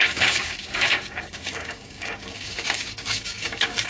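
Small plastic model-kit parts being handled: a scattered run of light clicks and rustles, the loudest near the start and about a second in.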